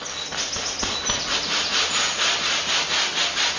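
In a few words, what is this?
paintbrush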